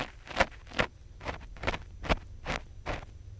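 Ear pick scraping against a binaural dummy-head microphone's ear, in repeated short strokes about two to three a second.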